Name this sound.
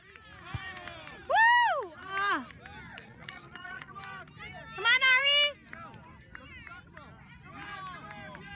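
shouting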